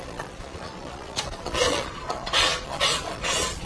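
Close-miked chewing of a mouthful of stir-fried pork and green peppers with rice, heard as a series of about five short noisy bursts roughly half a second apart in the second half.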